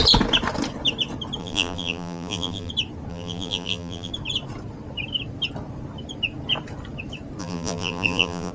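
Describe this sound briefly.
Young chicks peeping in short, high chirps throughout, with scattered light clicks.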